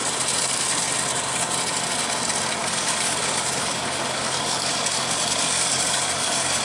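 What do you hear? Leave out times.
Diesel engine of a passing river container barge running steadily, a low drone that grows slightly louder as the stern and wheelhouse come alongside.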